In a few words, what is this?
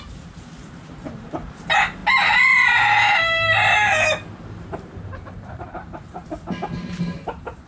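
chicken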